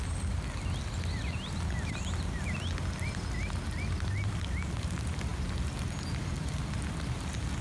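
Light rain, with scattered drops ticking close by over a steady low rumble. A bird sings a quick run of about ten short chirps in the first half.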